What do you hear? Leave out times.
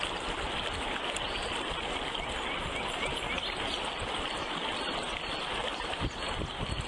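Steady rushing of flowing water, like a stream, with no breaks or changes.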